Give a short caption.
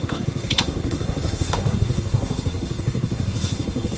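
Forklift engine idling with a fast, even throb. A few short metal clinks and knocks come from steel-framed stall panels being handled.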